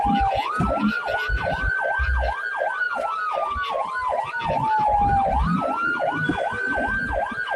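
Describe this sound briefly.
Ambulance siren wailing on the responding vehicle, each cycle rising quickly, holding briefly.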